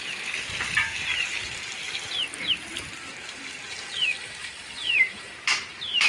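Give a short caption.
Birds chirping.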